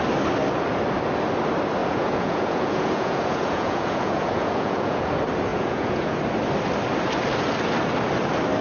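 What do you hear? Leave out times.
Waterfall rushing steadily.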